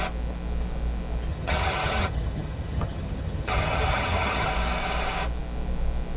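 Pioneer car stereo head unit tuning its radio with no station found: bursts of static hiss through the Kicker speakers that cut in and out, and quick runs of short high beeps from the touchscreen, over a steady low hum.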